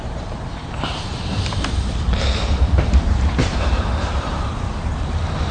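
Handling noise from a handheld camera being moved: a low rumble with a few faint taps and scuffs.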